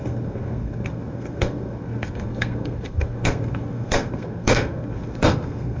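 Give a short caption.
Plastic keyboard trim piece of an HP laptop being pressed down and clicked into place: light scattered plastic clicks.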